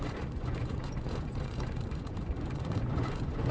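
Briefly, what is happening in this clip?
Minivan driving, heard from inside the cabin.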